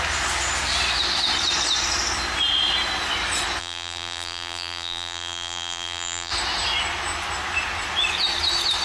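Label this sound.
songbird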